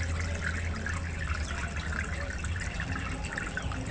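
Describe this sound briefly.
Small tabletop fountain running: water pours steadily from its tube spout into a plastic tub of water, a continuous splashing trickle over a low hum.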